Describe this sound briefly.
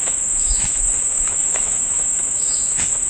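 Insects shrilling in one steady high-pitched note.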